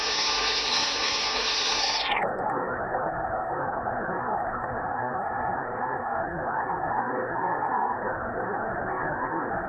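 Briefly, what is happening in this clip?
Steady hiss from a NooElec NESDR (RTL-SDR) receiver demodulating the 2 m amateur band in upper sideband.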